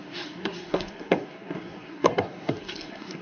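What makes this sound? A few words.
cordless drill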